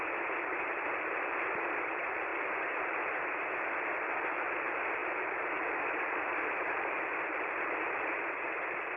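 Steady hiss of a shortwave SSB receiver on the 40-metre band with no voice on the channel: band noise filling the receiver's narrow voice passband, with no tone or rhythm in it.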